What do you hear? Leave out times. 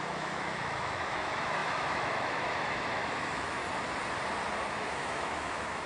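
Super Air Jet Airbus A320-family airliner landing.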